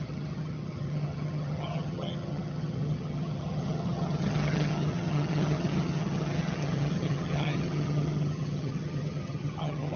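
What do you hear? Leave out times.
A field of quarter midget race cars with small single-cylinder Honda engines running around a short oval. It is a dense, steady engine drone that swells and eases as the pack passes through the turn.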